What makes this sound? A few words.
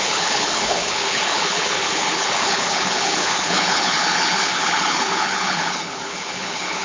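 steam locomotive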